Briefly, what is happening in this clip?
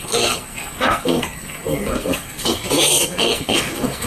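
Piglet, about 20 days old, squealing and grunting in short repeated calls while held up by its hind legs for a vitamin injection.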